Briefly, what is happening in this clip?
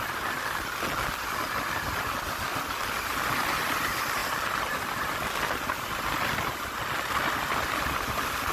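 Yamaha Lander 250's single-cylinder engine running steadily under a rush of wind and road noise as the motorcycle rides at speed.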